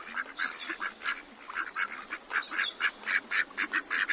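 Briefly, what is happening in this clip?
A flock of ducks calling and quacking.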